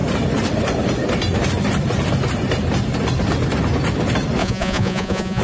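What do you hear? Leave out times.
A steam locomotive passes close by under power.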